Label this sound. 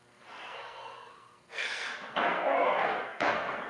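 barbell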